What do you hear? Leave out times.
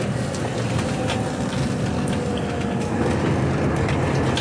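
HGV lorry's diesel engine running as it drives slowly, heard from inside the cab, with road noise.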